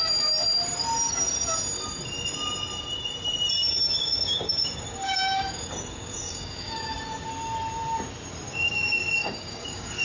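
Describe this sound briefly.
Loaded stone hopper wagons rolling slowly on quarry track, their wheels squealing in several high-pitched tones that come and go over a low rolling rumble.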